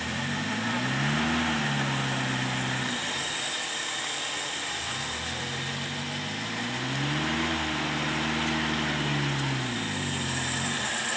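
A four-wheel-drive off-road vehicle's engine revving up and easing back down twice over a steady rushing noise, with a single sharp knock near the end.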